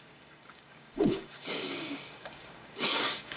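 Mouth noises of people eating: a short falling "mm" about a second in, then two breathy intakes of air, the louder one about three seconds in.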